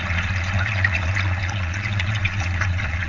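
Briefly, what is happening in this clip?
Boat motor running steadily, with water rushing and splashing along the hull.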